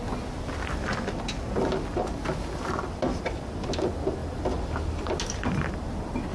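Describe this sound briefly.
Scattered knocks, clicks and scrapes of wooden platform boards and plastic milk crates being handled in a pickup bed under a truck cap.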